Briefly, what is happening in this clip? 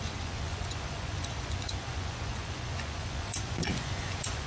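Small metal clicks and taps from parts being handled as a choke pull-down diaphragm is fitted to a Rochester Monojet carburetor.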